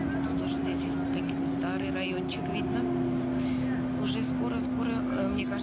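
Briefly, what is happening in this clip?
Inside a moving city bus: the engine runs with a steady, unbroken drone. Background voices can be heard over it.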